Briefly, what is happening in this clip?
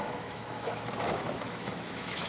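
Demolition excavator's engine and hydraulics running steadily while concrete chunks clatter down.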